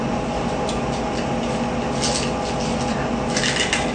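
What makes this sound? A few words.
cutlery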